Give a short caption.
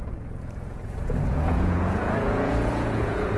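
Off-road 4x4's engine at full throttle, pulling up a steep slope under load.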